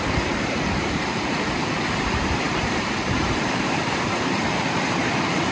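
Steady rushing of a shallow creek, with water swirled through a plastic gold pan held in the current.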